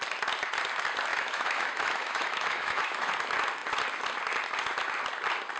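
Audience applauding, many hands clapping together; it begins suddenly and dies away near the end.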